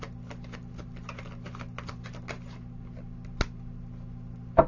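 Tarot cards being shuffled by hand: a quick run of light clicking for about three seconds, then two sharper card snaps about a second apart, over a steady low hum.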